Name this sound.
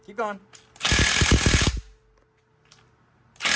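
power tool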